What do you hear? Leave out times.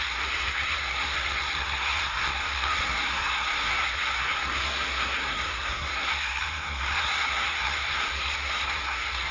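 Steady wind rushing and buffeting over a helmet-mounted camera at speed on a road descent: a deep rumble with a hiss over it, and no engine note.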